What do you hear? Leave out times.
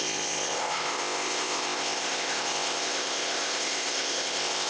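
Two-stroke chainsaw cutting into a wooden block.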